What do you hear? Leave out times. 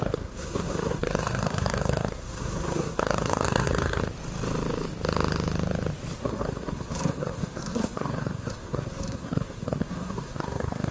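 A cat purring faintly and steadily.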